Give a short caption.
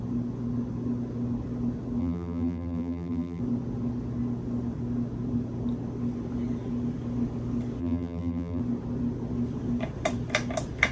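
Hampton Bay Wellston 44-inch ceiling fan running with a steady motor hum.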